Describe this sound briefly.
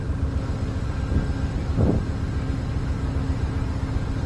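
Amtrak diesel passenger locomotive idling while the train stands at the station: a steady low engine rumble with a constant hum.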